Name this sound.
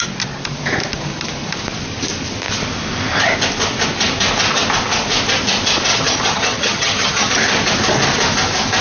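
paintbrush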